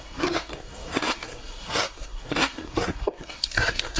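Matcha shaved ice bitten and chewed close to the microphone: crisp, irregular crunches about twice a second.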